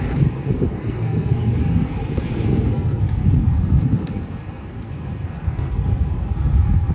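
Wind buffeting the microphone: an uneven low rumble that eases off a little past the middle.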